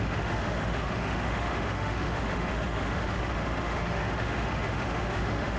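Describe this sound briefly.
Komatsu 186-tonne autonomous mining haul truck running steadily with a deep rumble as it moves off slowly under wired remote control.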